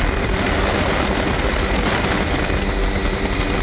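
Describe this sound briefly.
Helicopter in flight with its doors off, recorded from inside the open cabin: loud, steady rotor and turbine noise with rushing air.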